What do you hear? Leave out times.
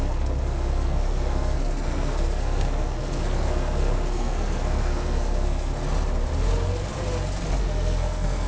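MTZ-50 tractor's D-50 four-cylinder diesel engine running steadily while the tractor drives, heard from inside the cab.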